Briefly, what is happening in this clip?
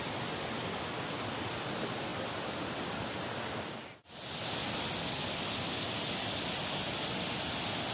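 Steady rushing of a waterfall, water pouring over and splashing on rock.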